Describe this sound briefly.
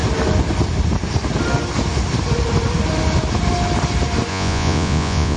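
Passenger train running at speed, heard from inside the carriage.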